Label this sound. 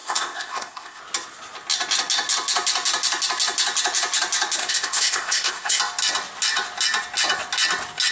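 ratchet wrench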